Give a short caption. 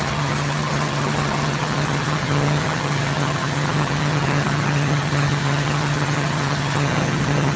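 Piston engine of a propeller-driven biplane droning steadily over a constant hiss of rain.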